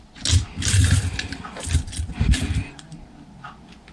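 Irregular crunching and crackling of candy being chewed close to the microphone, in a run of short bursts that stops about three seconds in.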